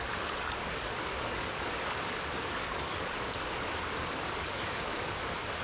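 Steady rushing noise of a flowing river, with a few faint clicks as the cast net and fish are handled.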